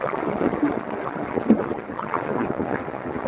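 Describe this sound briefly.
Wind buffeting the camera's microphone.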